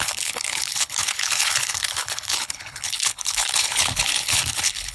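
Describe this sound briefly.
Plastic shrink wrap being torn and peeled off a Blu-ray case.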